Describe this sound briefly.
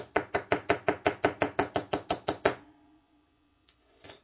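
Light hammer taps on metal with a short ring.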